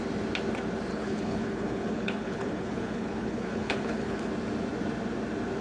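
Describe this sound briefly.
Sharp XV-Z2000 DLP projector running with a steady hum from its cooling fans and spinning colour wheel.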